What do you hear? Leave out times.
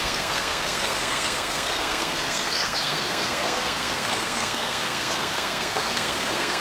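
Steady rain falling in an even hiss of many small drops.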